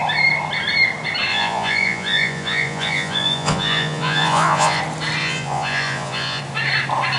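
Repeated short calls in rapid series, like a bird's calls, going on throughout, with a single sharp click about three and a half seconds in.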